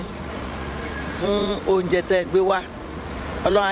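A woman speaking in short phrases, over a steady low background hum.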